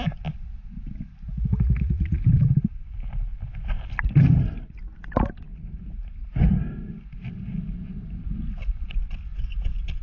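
Underwater sound through a diver's camera housing: a low, uneven rumble of water moving around the camera, with sharp clicks and knocks as the speared wahoo is handled and struggles, and a short rattling burst about one and a half seconds in.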